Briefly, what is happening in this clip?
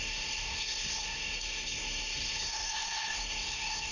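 Dremel rotary tool with a small abrasive cut-off disc spinning at high speed, a steady high whine, as it grinds into the plastic end of a PCIe slot.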